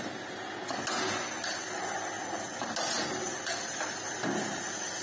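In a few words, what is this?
metal parts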